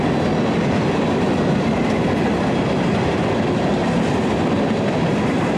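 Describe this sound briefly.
Covered grain hopper cars of a freight train rolling past, a steady rumble of steel wheels on the rails.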